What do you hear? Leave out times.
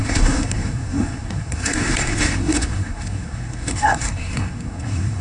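Newborn puppies nursing and shuffling in straw: faint rustling and small clicks.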